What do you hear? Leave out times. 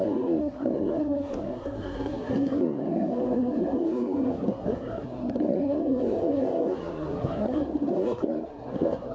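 Two-stroke KTM enduro motorcycle engine revving up and down again and again as the bike is ridden along a bumpy forest single track, with short knocks and rattles over the ground.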